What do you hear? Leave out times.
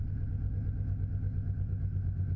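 Chevrolet Camaro SS's LS1 V8, fitted with long-tube headers and an SLP Loudmouth exhaust, starts with a sudden flare and settles into a loud, steady idle.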